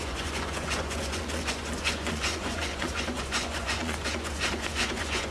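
Ratchet wrench clicking in quick, irregular runs as the bolt of the new timing-belt idler pulley is screwed in, over a steady low hum.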